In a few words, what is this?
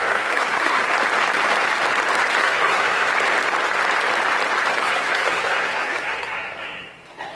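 audience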